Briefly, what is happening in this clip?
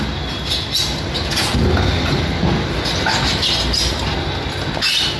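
Handling noise at a freezer's evaporator coil: scattered light clicks and knocks as a hand moves over the finned coil.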